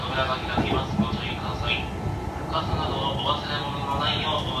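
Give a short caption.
Kintetsu 2800 series electric train running at speed, heard from inside the car: the high-pitched whine of its resistance-controlled traction motors and gears over the steady rumble of wheels on rail.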